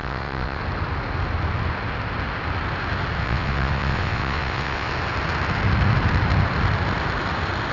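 RS-25 liquid-hydrogen/liquid-oxygen rocket engine firing in a long hot-fire test: a steady rushing noise over a deep rumble, swelling slightly about five seconds in.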